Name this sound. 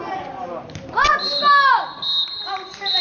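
referee whistle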